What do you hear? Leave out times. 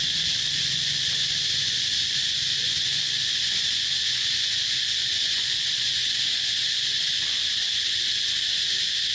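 Chorus of insects keeping up a steady, high-pitched drone, with a low hum underneath.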